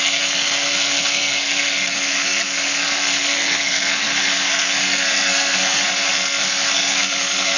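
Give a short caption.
Hydraulic diamond chainsaw cutting into a stone block: a loud, steady grinding with a constant-pitched whine underneath.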